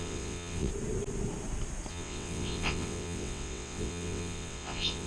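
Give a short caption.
Muffled underwater sound picked up through a dive camera's housing: a steady low rumble with a faint steady high whine and a few scattered sharp clicks.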